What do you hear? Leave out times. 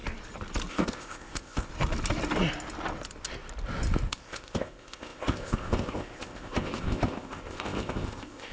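Enduro mountain bike clattering down a steep, rough trail over roots and rocks: a dense, irregular run of knocks and rattles from tyres, frame and drivetrain. A steady low rumble runs under the knocks.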